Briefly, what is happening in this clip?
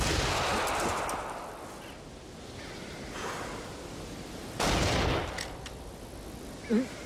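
Bursts of gunfire.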